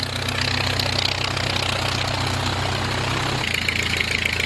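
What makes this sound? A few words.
aircraft engine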